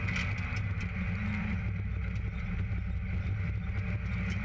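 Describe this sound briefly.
Citroën Saxo VTS rally car's 1.6-litre 16-valve four-cylinder engine heard from inside the cabin, driven hard on a stage: the engine note climbs and drops again and again through gear changes and lifts, with frequent sharp knocks and clatter over the top.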